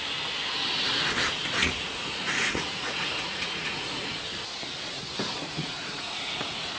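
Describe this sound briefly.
Bosch ProSilence vacuum cleaner running.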